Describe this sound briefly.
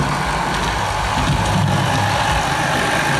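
Model railway trains running on the layout's track: a steady mechanical rumble with scattered sharp clicks.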